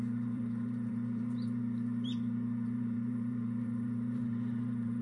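Steady low hum of an egg incubator's fan running, with a couple of faint, short high peeps about one and a half seconds in from a chick hatching out of its pipped egg.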